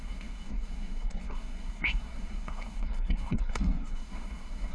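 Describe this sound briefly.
A horse walking under its rider, heard from the saddle: a few scattered knocks and clicks over a steady low rumble.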